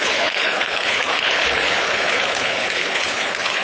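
Church congregation applauding, many sharp hand claps over a crowd hiss, slowly dying down.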